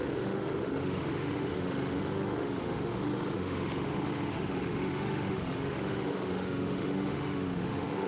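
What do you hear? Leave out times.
Gas walk-behind lawn mower engine running steadily at constant speed while cutting grass.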